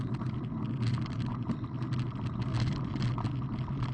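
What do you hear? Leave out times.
Mountain bike rolling along a gravel dirt track: tyres crunching over loose stones and the bike rattling in many small clicks over a steady low rumble.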